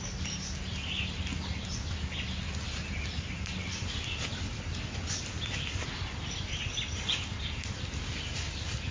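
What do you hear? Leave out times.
Outdoor ambience of birds chirping, with a few sharp crackles and snaps from a small campfire of dry leaves and sticks.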